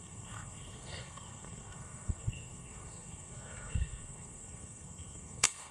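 A single sharp crack of a Manlapat airgun shot at tilapia in the water, about five and a half seconds in; right after it the fish is called caught. A steady high insect buzz runs underneath, with a few low dull bumps before the shot.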